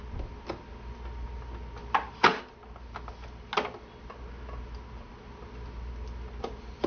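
Scattered clicks and knocks of a plastic motorcycle lower leg fairing being handled and pressed into place on its mount, the loudest knock about two and a half seconds in, over a low steady hum.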